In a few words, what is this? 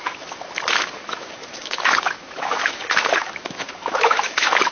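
stream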